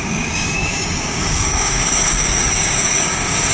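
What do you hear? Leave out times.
F/A-18 Hornet jet engines running on the deck.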